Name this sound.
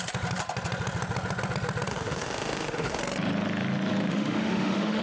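minibike engine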